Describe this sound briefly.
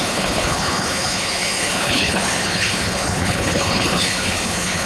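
Canadian Pacific double-stack container train rolling past: continuous rumble and rattle of loaded well cars.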